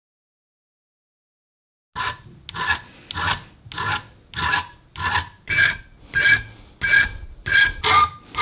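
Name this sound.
filing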